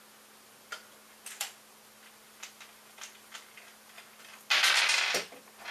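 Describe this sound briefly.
Scattered light clicks and taps of small tools and hardware being handled on a desk.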